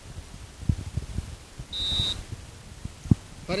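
A referee's whistle gives one short, steady, high-pitched blast about two seconds in. Around it, only faint low thumps on the microphone.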